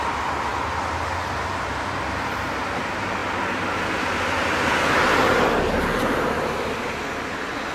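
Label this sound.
motor vehicle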